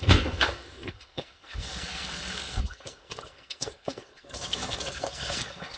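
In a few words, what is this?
tap water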